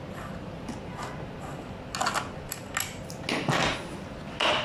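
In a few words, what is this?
hex key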